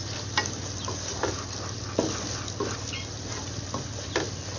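Wooden spatula stirring tomato, onion and green chilli masala in a kadai, with a soft sizzle and several light knocks and scrapes of the spatula against the pan as the spices are mixed in.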